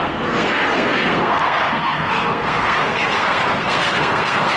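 F/A-18 Hornet's twin jet engines at high power as the fighter passes close in a climbing bank. The noise grows louder about a second in and again near the end, where it takes on a crackling edge.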